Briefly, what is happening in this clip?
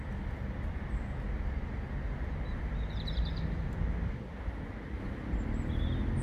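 Outdoor city ambience: a steady low rumble of road traffic.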